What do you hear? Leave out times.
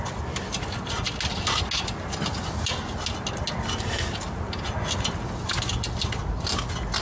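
Irregular small metallic clicks and ticks as a nut is turned by hand onto the tie rod end stud.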